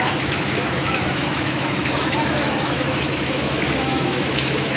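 Steady rush of heavy rain and floodwater, an even noise with faint voices behind it.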